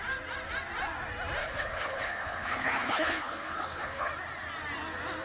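Several radio-controlled racing cars running around the track together, their high engine whines overlapping and rising and falling in pitch as they accelerate and slow through the corners.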